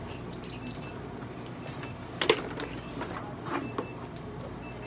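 Handling noises from a cat being held and stroked on a stainless steel exam table: soft rustling, with a sharp rustle or clink about halfway through and a smaller one a second later, over a steady low equipment hum.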